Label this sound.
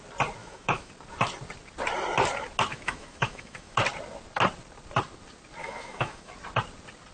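writing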